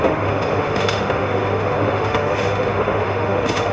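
Steady room noise with a constant low hum and a few faint, light clicks.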